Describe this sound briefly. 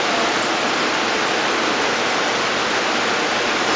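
Steady hiss, with a few faint soft clicks of Pembroke Welsh Corgi puppies lapping mush food from a dish.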